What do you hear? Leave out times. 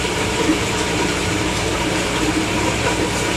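Steady running water from a large aquarium's sump filtration, with a low steady hum underneath.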